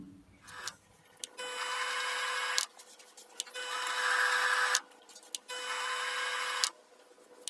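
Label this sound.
lathe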